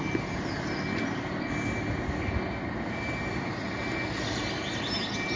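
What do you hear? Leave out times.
A bin lorry's engine running some distance off, with a faint high beep repeating at an even pace from its warning beeper.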